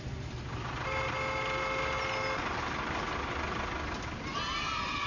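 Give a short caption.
Train running with a steady low rumble.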